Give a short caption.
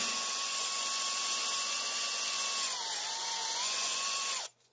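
Power drill spinning a foam polishing pad against a clear plastic part.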